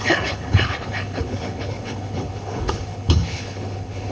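Wooden rolling pin rolling out shortcrust pastry dough on a tabletop: soft rolling and knocking, with one sharp knock about three seconds in.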